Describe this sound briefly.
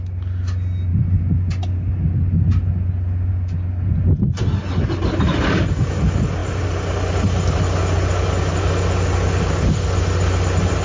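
Freightliner Cascadia semi-truck's diesel engine started and running with a steady low drone.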